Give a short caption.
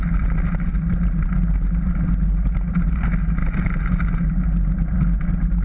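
Steady rush of wind buffeting a bike-mounted action camera's microphone, with bicycle tyres rumbling and crunching over loose gravel, unbroken and loud.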